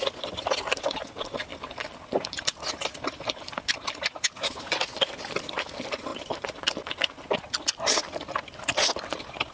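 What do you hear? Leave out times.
Close-miked eating: wet chewing, smacking and slurping of saucy noodles and fried skewered meat, a dense run of irregular mouth clicks and squelches with no pause.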